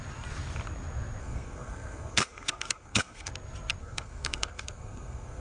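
Paintball markers firing: sharp pops starting about two and a half seconds in, the loudest two under a second apart, followed by a quick run of fainter shots and another loud pop at the very end.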